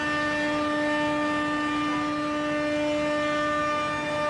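Woodmaster CNC curved drawer-side groove milling machine giving off a loud, steady, high-pitched whine at a fixed pitch.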